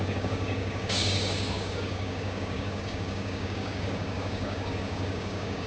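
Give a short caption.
Steady low drone of a KiHa 005 diesel railcar's DMH17C straight-eight diesel engine, heard inside the car.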